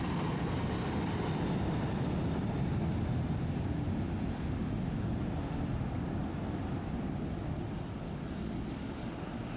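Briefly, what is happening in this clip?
Boeing 737-800 with two CFM56-7B turbofan engines at takeoff thrust.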